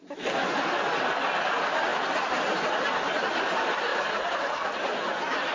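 Studio audience breaking into loud, sustained laughter about half a second in, after a brief hush.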